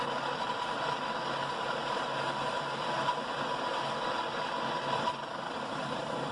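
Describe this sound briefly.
Kitchen & Wade geared pillar drill running under power, its motor and gearbox humming.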